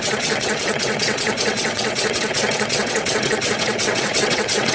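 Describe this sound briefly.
Eachine ET1 model hit-and-miss gas engine running at speed, a fast, steady mechanical clatter, with its belt driving a small 12 V DC motor as a generator.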